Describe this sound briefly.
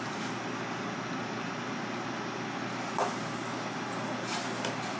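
Metal ladle clinking against an aluminium saucepan while broth is stirred: irregular sharp taps.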